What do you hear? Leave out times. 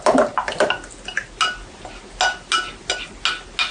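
A metal spoon clinking and scraping against a ceramic milk pan and mug as warm milk is stirred and poured.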